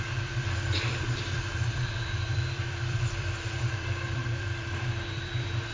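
Steady low rumble with a constant hum tone above it, and a few faint brief rustles.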